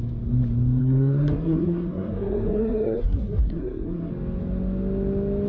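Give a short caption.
Audi S1 Quattro's 2-litre turbocharged four-cylinder with an Akrapovic exhaust, heard from inside the cabin under hard acceleration.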